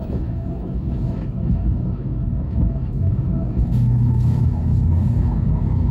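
Running noise inside the cabin of a Tokaido Shinkansen N700-series Kodama train under way: a steady low rumble, getting louder about three and a half seconds in.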